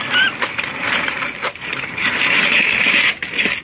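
Battery-powered toy train's small electric motor whirring as it runs along plastic track, with clicks and rattles from the wheels. There is a short squeak about half a second in.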